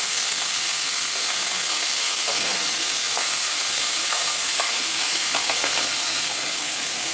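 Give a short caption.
Bacon bits sizzling gently in a hot cast-iron skillet, with a few knocks of a wooden spatula against the pan.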